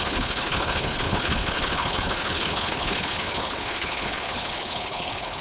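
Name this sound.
truck engine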